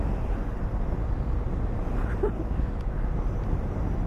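Motorcycle cruising at highway speed, around 100 km/h in fifth gear: a steady, loud rush of wind over the microphone, deepest at the low end, with the engine and tyres running underneath.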